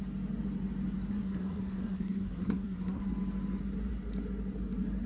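Roush-built New Edge Ford Mustang's V8 idling steadily, with a single sharp click about two and a half seconds in.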